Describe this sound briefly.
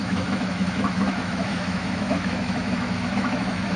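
A steady low mechanical hum under an even hiss, with a few faint light ticks.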